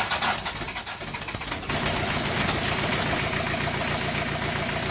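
VW turbo diesel engine being started: it turns over unevenly for about two seconds, then catches and settles into a steady idle. Its injection-pump throttle, which had been stuck, has been freed, and it now idles normally instead of running away at high idle.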